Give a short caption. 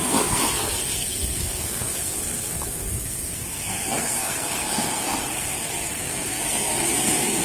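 Small waves breaking and washing up a sandy beach at the water's edge, swelling and fading.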